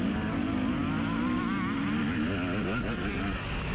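Several motocross bikes running on a dirt track, their engines revving up and down as the riders work the throttle, several engine pitches overlapping and wavering.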